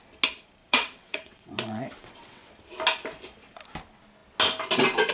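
A utensil knocking and clinking against a ceramic mixing bowl as flour mixture is worked into cake batter: sharp separate clicks about twice a second. About four and a half seconds in comes a short clatter of dishes and utensils.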